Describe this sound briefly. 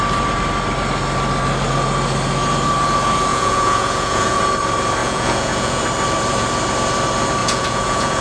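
John Deere 8120 tractor's six-cylinder diesel engine running steadily.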